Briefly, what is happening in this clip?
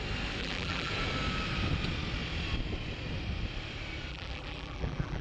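Scooter engine drone with low wind rumble on the microphone while the scooter is ridden through traffic.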